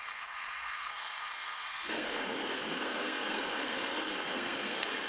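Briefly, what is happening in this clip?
Handheld gas torch flame hissing steadily as it heats a copper joint for soldering.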